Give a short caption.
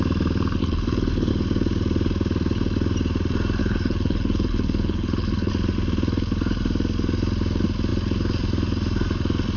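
Sport ATV engine running under way.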